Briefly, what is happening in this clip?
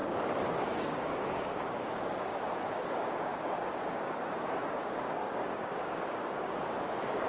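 Loud, steady rush of sea surf breaking against the boulders of a breakwater, mixed with wind.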